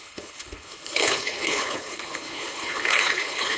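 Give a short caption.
Plastic muck shovel pushed along wet concrete: a few knocks of the blade.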